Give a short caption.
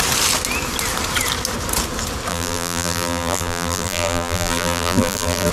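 A honeybee swarm buzzing as a steady hum.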